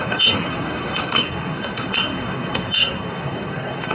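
ISDT BG-8S battery checker beeping as its buttons are pressed to start cell balancing: a short beep about half a second in and another near three seconds, with several fainter clicks and ticks between.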